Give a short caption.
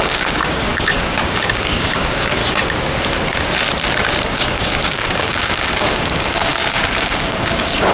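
Thin plastic bag crinkling and rustling as a kitten bites and paws at it, with irregular small clicks and taps.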